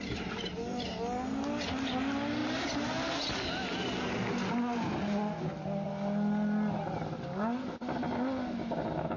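Audi Sport quattro S1's turbocharged five-cylinder engine revving hard as the car drifts on a dirt track, its pitch rising and falling with throttle and gear changes, with a brief lift off the throttle near the end.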